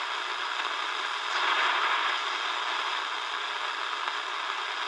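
Shortwave static hissing from a Tecsun DR-910 portable radio's speaker as it is tuned slowly between stations around 6.5 MHz, with no station coming through. The hiss swells briefly about one and a half seconds in.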